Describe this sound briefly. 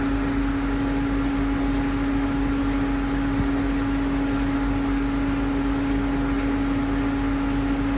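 Induction melting furnace running steadily while heating its metal charge: a constant hum at one pitch over steady noise.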